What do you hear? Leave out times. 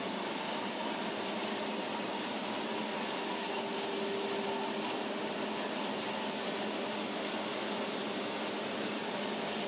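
Paperboard slitting and rewinding machinery running steadily, a loud, even mechanical noise with a pitched hum that comes and goes several times.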